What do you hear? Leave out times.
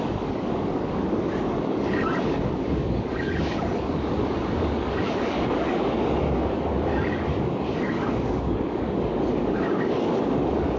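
Surf washing onto a stony beach, with steady wind noise on the microphone and faint short clicks now and then.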